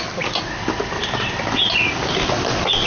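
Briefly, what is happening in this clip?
Handling sounds of a small round charcoal grill being set up: scattered taps, clicks and rustles as the pot comes out of its fabric carry bag, charcoal blocks are set on the wire rack, and a steel wire grate is laid on top.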